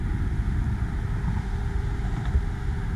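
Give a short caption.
Steady low rumble with the faint, steady whine of an Axial SCX10 scale RC crawler's small electric motor and gearbox as it crawls over dirt and rocks.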